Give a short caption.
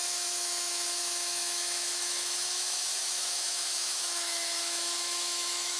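Festool plunge router running under load, its bit routing a 5 mm deep groove in plywood: a steady high whine over the noise of the cut.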